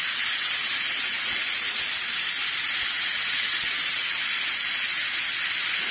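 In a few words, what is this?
laser cutter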